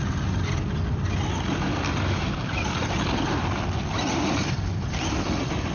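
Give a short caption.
Electric RC monster truck driving on loose gravel, its tyres crunching and throwing gravel.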